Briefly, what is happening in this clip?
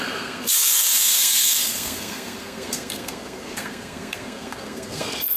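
Plastic surprise-egg sealing machine at work.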